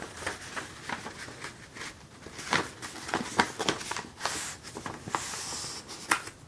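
Sheets of white paper being handled and folded in half by hand: a run of short paper crackles and rustles, with a softer swish of paper sliding a little past the middle.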